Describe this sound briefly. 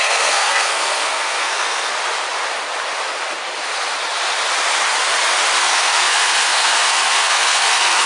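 Mountain creek waterfall rushing over rocks in a gorge.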